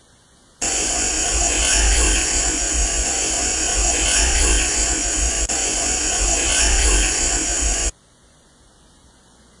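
A stretch of heavily boosted audio-recorder hiss with a low rumble beneath it, cutting in about a second in and stopping abruptly near the end. The recordist offers it as a faint whisper of the name "Edmund".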